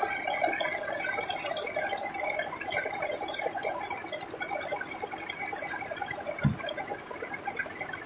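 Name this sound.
tow truck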